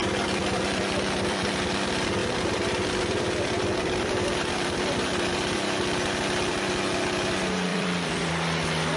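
John Deere tractor's diesel engine running hard under heavy load. About seven and a half seconds in its pitch drops and holds lower as the engine lugs down.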